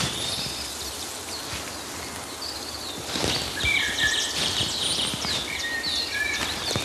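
Several songbirds chirping and singing in a forest, many short high calls and quick pitch glides overlapping. A few sharp footfalls on a path are heard now and then, the loudest about halfway through.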